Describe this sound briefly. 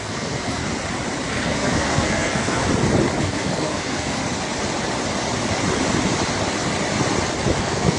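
Floodwater pouring over a full dam's spillway, a steady, dense rush of falling water.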